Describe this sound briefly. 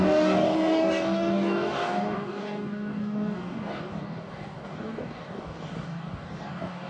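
Race car engines at high revs lapping the circuit, more than one at once. Their notes climb through each gear and drop at every upshift.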